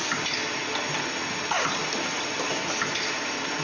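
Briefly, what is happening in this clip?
Automatic rotary pickle filling machine running: a steady whirring hiss of motors and conveyor.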